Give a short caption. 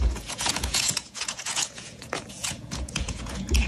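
Paper banknotes and cash envelopes being handled close up: soft rustling and crinkling of paper with many quick, irregular small crackles.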